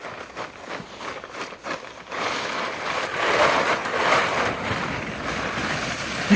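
Blue plastic tarp rustling and crinkling as a horse lifts it in its mouth and a small terrier tugs at it, loudest about halfway through. A person laughs near the end.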